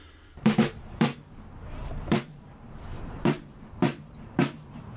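Six sharp single drum strokes keeping the marching beat, each with a brief low ring, spaced about half a second to a second apart.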